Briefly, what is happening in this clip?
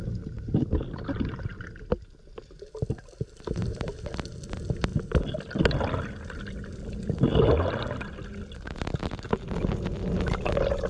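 Water gurgling and sloshing around the camera, with a low rumble and many scattered clicks and knocks.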